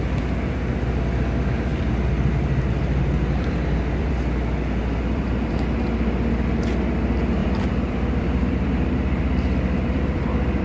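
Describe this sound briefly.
Tugboat's diesel engine running, a steady low drone heard from on the tug's deck.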